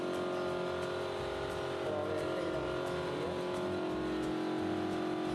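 Paint spray gun hissing as it sprays finish, over the steady hum of the air compressor that feeds it.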